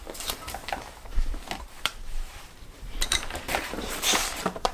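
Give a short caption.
Lift-up cabinet doors of a Desker bookshelf being opened and shut.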